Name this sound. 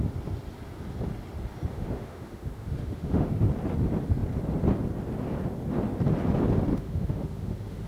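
heavy vehicle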